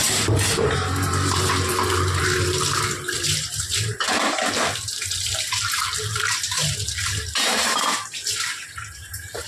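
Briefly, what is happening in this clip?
Tap water running into a stainless steel sink and splashing over cups as they are rinsed under it, with a few brief, louder splashes now and then.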